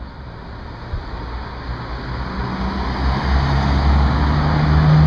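A road vehicle approaching along the street, its engine and tyre noise growing steadily louder.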